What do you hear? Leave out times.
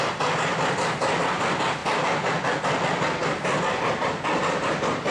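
Steam locomotive 218A working up the grade.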